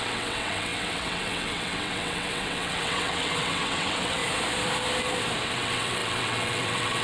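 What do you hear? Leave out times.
Machinery running steadily, a constant hum with a few faint steady tones.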